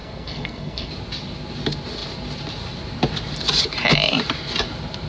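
Paper pages rustling and the metal coil of a spiral-bound Erin Condren Life Planner clicking as a page is turned over, in a short cluster of clicks and rustles loudest about three and a half seconds in. Before it, a few faint taps from hands pressing stickers onto the page.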